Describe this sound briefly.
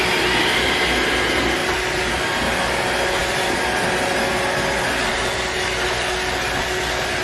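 iRobot Roomba 614 robot vacuum running: a steady whir from its vacuum motor and brushes as it drives across a granite countertop.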